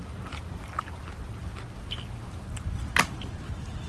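People eating rice by hand from foil-lined paper plates: soft chewing and scattered small clicks and crinkles of fingers and plates, with one sharper click about three seconds in, over a steady low rumble.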